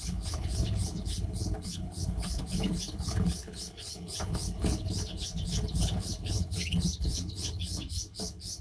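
Canaries in a flight cage giving a few short, faint cheeps over a steady, regular high-pitched pulsing hiss, about four or five pulses a second, and a low rumble.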